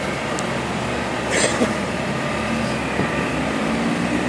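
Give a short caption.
Steady hum of distant road traffic.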